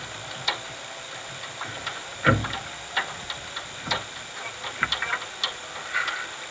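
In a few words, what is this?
clicks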